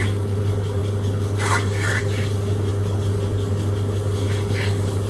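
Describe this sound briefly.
Schaublin 102 metal lathe running steadily with a four-jaw chuck spinning, its motor and drive giving a constant hum.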